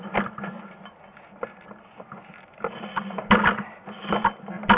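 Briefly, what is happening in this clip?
Sewer inspection camera's push cable being pulled back out of the line and onto its reel: an irregular run of clicks and clacks over a steady low hum.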